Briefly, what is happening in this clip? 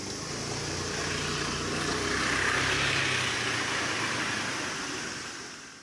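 A vehicle passing by.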